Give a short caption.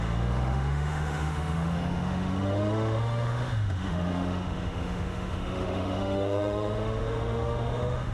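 Triumph Street Triple's inline three-cylinder engine and exhaust revving up hard under acceleration.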